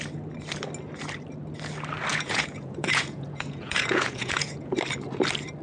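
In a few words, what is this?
footsteps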